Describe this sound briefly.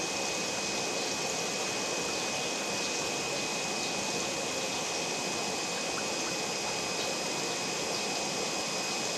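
Steady hiss of aquarium aeration, air bubbling through the tank water, with a faint steady high whine over it.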